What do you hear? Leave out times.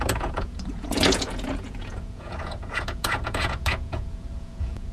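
Small metallic clicks and taps as a faucet aerator is unscrewed and swapped by hand, with one louder knock.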